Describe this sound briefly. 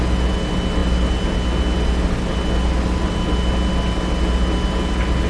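Steady jet airliner noise: a constant low rumble under an even hiss, with faint steady high tones on top.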